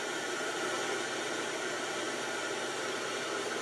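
Ghost box (spirit box radio) switched on and sweeping through radio stations in reverse, giving a steady hiss of static that starts suddenly.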